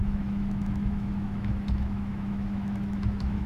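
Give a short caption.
Steady low electrical hum and rumble of recording background noise.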